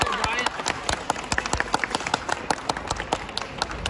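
A small audience clapping: distinct separate claps at about five or six a second, with a short cheering shout at the start.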